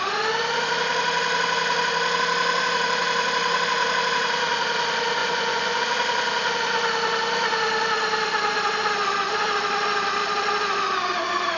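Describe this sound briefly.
Ninja Mega Kitchen System (BL770) motor base running its dough program, the dough blade mixing pizza dough in the processor bowl.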